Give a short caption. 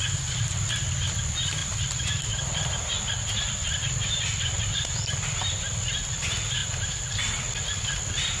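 Forest ambience.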